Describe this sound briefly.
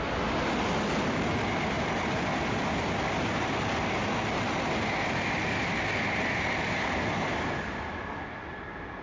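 N700-series Shinkansen train passing through the station non-stop at speed: a loud rush of wheel, rail and air noise.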